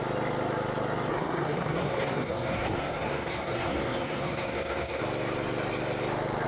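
Honda GX160 single-cylinder four-stroke engine running steadily, driving a Sanchin SC30 power sprayer pump. About two seconds in, a jet of water starts hissing out of the pump head under pressure, and it stops shortly before the end.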